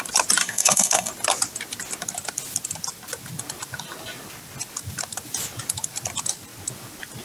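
Typing on a computer keyboard, faint keystroke clicks heard over a video call: a quick flurry in the first couple of seconds, then lighter, scattered taps.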